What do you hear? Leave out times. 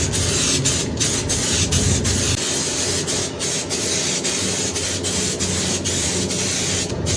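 Aerosol spray can of grey primer hissing steadily as it coats a motorcycle wheel, the hiss broken by many brief pauses where the nozzle is let go.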